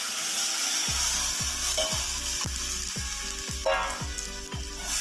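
Hot oil tempering of mustard seeds, curry leaves and fried garlic sizzling as cooked spinach mash is poured into the steel pot, then a steel spoon stirring through it. A short knock comes about four seconds in.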